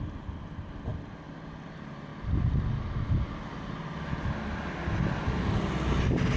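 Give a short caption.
Road traffic: a car going along the street.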